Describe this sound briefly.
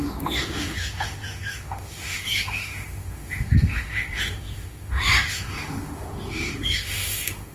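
Indian ringneck parrot giving short, scattered squawks and chattering calls, among many sharp clicks.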